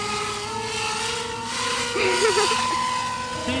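Electric motors and propellers of an RC F-35 STOVL foam model jet whining steadily at part throttle during a hand launch into a hover. The pitch rises a little partway through as the throttle is eased up.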